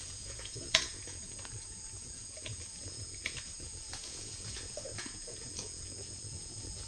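Night insects, crickets or the like, trilling steadily, with scattered sharp clicks and snaps from peccaries foraging close by. The loudest click comes about half a second in.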